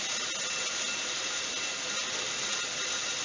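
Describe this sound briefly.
Almond hulling machine running while freshly harvested almonds are shovelled into its metal hopper: a loud, steady, dense rushing clatter of nuts and hulls.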